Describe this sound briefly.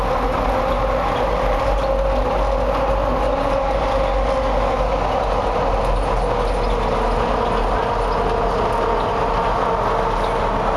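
Dulles AeroTrain rubber-tyred people mover running through a tunnel, heard from inside the car.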